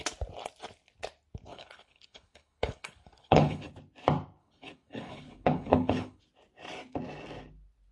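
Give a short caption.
Fingers working sticky mouse-trap glue in a little water in a plastic bowl: irregular sticky clicks and squelches as the fingers pull away from the stringy mass.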